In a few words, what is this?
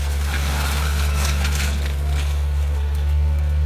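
flail mower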